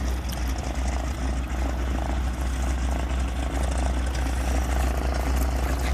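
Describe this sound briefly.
A de Havilland Canada DHC-2 Beaver floatplane's engine and propeller running steadily at a distance as it taxis on the lake, with a strong low rumble underneath.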